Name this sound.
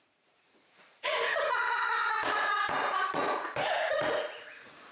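laughter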